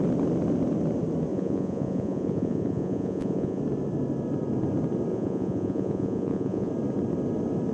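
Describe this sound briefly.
Steady wind rush and propeller drone of a remote-control airplane in flight, heard from a camera on the plane itself. The drone's pitch sags and rises gently a couple of times.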